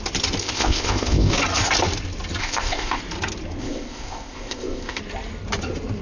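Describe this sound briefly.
Domestic pigeons cooing in a loft, with bursts of scuffling and knocking noise.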